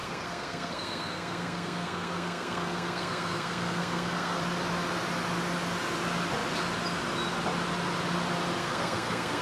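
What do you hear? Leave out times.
TEMU1000 Taroko Express electric train moving past the platform, a steady hum of its electrical equipment over rolling wheel and rail noise.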